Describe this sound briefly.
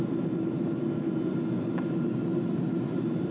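Boeing 777-200 cabin noise in flight, heard from a window seat by the wing: a steady, even roar of jet engines and airflow, deep and constant, with a few faint steady hums above it.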